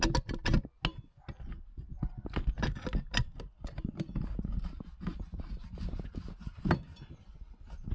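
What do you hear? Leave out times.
Irregular clicks, knocks and light metallic clatter of hands and tools working at a Trabant 601's drum brake assembly while a sticking wheel cylinder is worked free.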